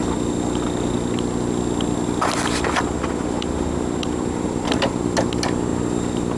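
A steady low mechanical hum. A cluster of sharp clicks or knocks comes about two seconds in, and another group about five seconds in.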